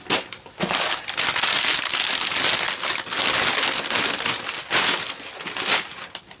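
Crumpled paper packing being handled and pulled about inside a cardboard box: a run of irregular crinkles and rustles, starting about half a second in and easing off near the end.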